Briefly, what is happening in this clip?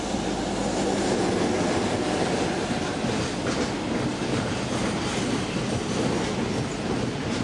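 EF66 electric locomotive hauling a long container freight train past.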